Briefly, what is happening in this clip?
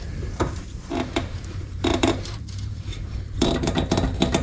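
Pry bars levering at a steel bearing race in an Allis-Chalmers B's bearing housing.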